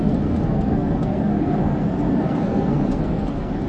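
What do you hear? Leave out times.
Car driving on a city street, heard from inside the cabin: a steady low rumble of road and engine noise with a hum underneath.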